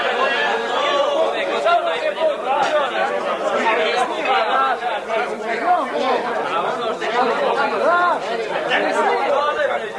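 Several men's voices talking over one another in lively, unbroken group chatter.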